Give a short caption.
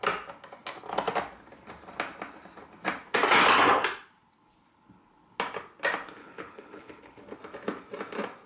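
Hands handling the plastic casing and parts of an opened electric shower unit on a hard worktop: irregular clicks, taps and light rattles of plastic and small metal parts.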